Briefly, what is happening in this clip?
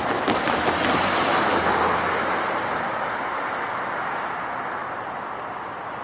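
Road vehicles passing by.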